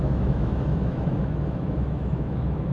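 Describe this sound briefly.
Distant city traffic.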